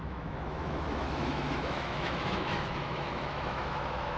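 Steady interstate highway traffic, cars and a semi-truck running on the road below.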